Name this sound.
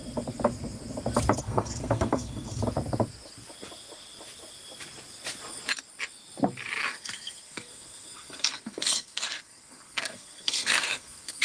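insects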